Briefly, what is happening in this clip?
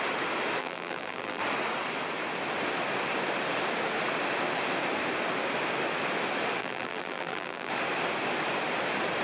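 Waterfall pouring into a pool.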